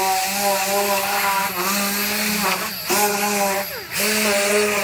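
Pneumatic die grinder with a yellow abrasive disc running at speed on welded sheet-metal seams, a steady high whine. Twice near the end the pitch sags under load and it briefly cuts out before running up again.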